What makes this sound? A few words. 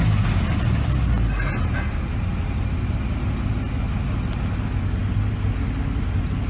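diesel engine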